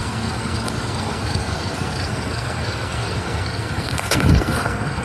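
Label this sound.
insects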